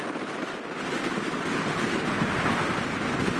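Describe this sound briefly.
Burning brush crackling and popping in a wildfire, a steady dense crackle over a rush of wind on the microphone.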